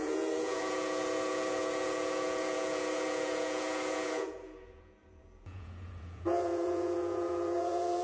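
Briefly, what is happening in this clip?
Loud steam-locomotive chime whistles.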